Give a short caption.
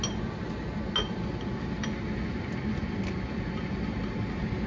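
Metal spoon clinking against a small ceramic bowl as potato starch is spooned in.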